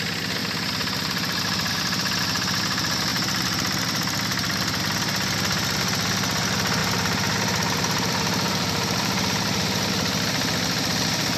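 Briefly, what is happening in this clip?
Quick G1000 Boxer hand tractor's single-cylinder diesel engine running steadily through an extra-long upright exhaust pipe as the tractor works through mud.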